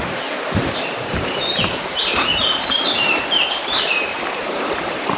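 Small songbird chirping in a quick run of short, high notes from about one and a half seconds in until past the middle, over a steady background hiss.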